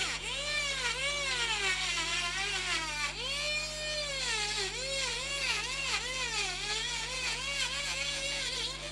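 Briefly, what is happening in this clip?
Handheld high-speed rotary carving tool working wood.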